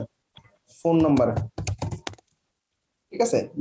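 Computer keyboard keystrokes: a quick run of clicks about halfway through, as a phone number is typed into a web form. Short stretches of a man's speech come at the start, just before the keystrokes and near the end.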